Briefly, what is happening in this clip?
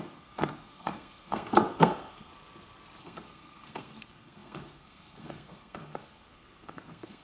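Mounting bolts being turned in by hand and a plastic eyeglass holder being worked into a car headliner's grab-handle recess.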